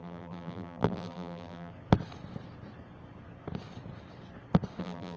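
Four sharp knocks at uneven gaps, with a fainter one between, over a low steady background.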